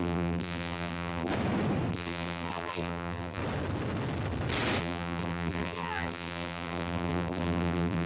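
Artillery barrage: heavy guns firing in quick succession, booms over a continuous rumble, with a falling whistle about every three seconds.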